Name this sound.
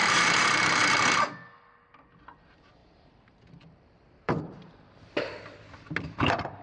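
circular saw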